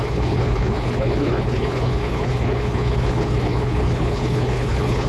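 Boat engine running at a steady low drone under wash of water and wind noise, cutting off abruptly near the end.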